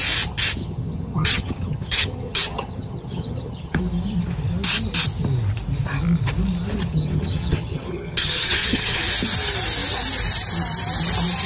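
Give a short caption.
Paint spray gun hissing as paint is sprayed, first in about nine short bursts as the trigger is pulled and released.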